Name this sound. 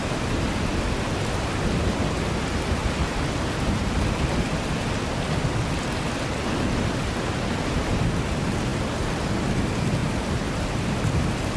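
rain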